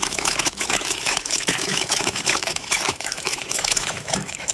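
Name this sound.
packaging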